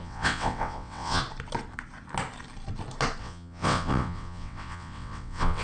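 A cardboard hockey-card box being opened and handled by hand: a string of sharp taps and knocks, with cardboard rustling in between.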